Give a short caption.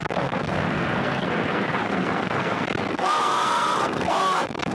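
Automatic car wash running around the car, heard from inside the cabin: a steady loud rush of water spray and machinery.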